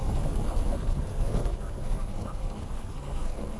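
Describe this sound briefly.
Dacia Logan driving over a rough dirt mountain road, heard from inside the car: a low, uneven rumble of engine, tyres and bumps, with a couple of light clicks.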